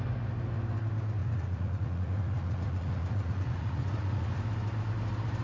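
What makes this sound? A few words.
snowmobile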